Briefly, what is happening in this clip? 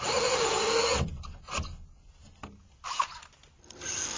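Cordless drill driving a 3-inch hole saw through a fiberglass pool shell, cutting in stretches.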